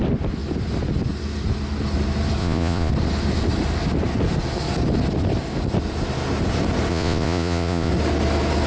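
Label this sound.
diesel locomotive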